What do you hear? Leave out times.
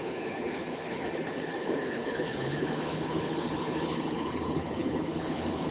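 Locomotive-hauled passenger train with a red DB electric locomotive rolling slowly through a station: a steady rumble of wheels on rails with scattered clicks.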